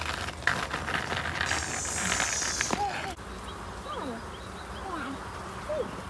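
Outdoor scuffing and rolling on an asphalt path, with roller-skate wheels and small footsteps and a brief hiss about one and a half seconds in. It cuts off suddenly, leaving a quieter stretch with a few faint scattered chirping calls.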